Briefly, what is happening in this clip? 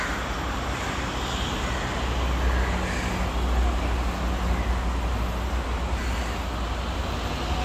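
Crows cawing repeatedly over steady street traffic.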